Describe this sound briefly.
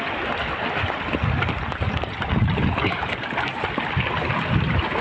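Wind buffeting the microphone while moving.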